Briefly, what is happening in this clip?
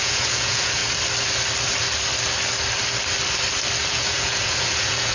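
Sliced beef frying in a pan, a steady sizzle.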